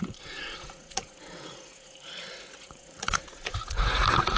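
Handling noises on a bass boat's deck as a large smallmouth bass is held and moved: a light click about a second in, a knock a little after three seconds, then louder rustling and thumps near the end.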